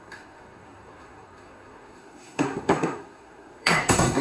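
Glass stand-mixer bowl being handled and set down on the counter: two sharp clunks about a second apart, the second with a brief glassy ring.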